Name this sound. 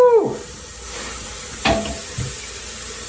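sink tap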